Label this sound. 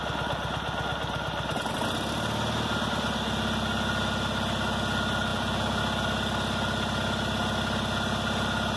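tractor engine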